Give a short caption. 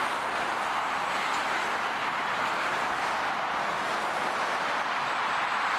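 Continuous traffic noise from lorries and cars passing on the road below, mostly a steady hiss of tyres with engines mixed in.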